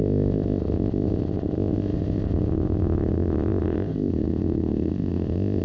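Motorcycle engine pulling away under acceleration. Its pitch climbs steadily, breaks at a gear change about four seconds in, then runs on fairly steadily.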